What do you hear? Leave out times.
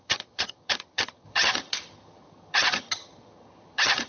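KWA ERG electric airsoft rifle firing 0.28 g BBs in semi-auto.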